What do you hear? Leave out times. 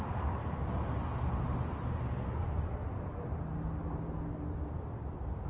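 Distant city ambience heard from a hillside: a steady low rumble of traffic.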